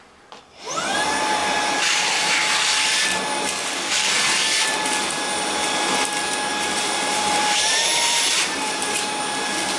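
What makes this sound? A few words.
vacuum cleaner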